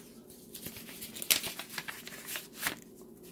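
Paper rustling and crinkling as a folded letter and stickers are pulled out of an opened paper envelope, in a run of short, sharp scrapes.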